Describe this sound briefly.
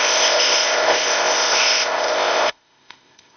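Vertical bandsaw blade cutting through thin aluminum plate.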